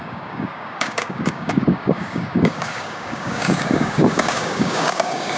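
Skateboard wheels rolling on a concrete sidewalk, with sharp clacks along the way, getting louder in the second half.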